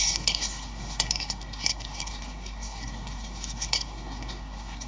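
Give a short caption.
Brass clock movement parts being handled: scattered light clicks and small metallic clinks.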